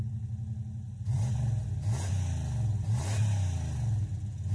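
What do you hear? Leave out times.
Jeep Grand Cherokee 5.9 V8 on its stock exhaust, idling and revved in short blips that rise and fall back to idle.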